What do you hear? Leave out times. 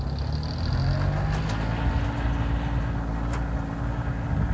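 Kioti CK2610 compact diesel tractor running with its rear three-point snowblower.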